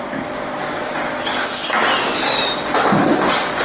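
A quiet first half, then a man's disgusted gasps and gagging noises at the smell of a glass of vinegar and milk, mixed with squeaky stifled laughter, starting about halfway through.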